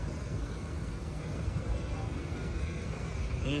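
Busy street ambience: a steady low rumble of traffic and motor scooters under background crowd chatter.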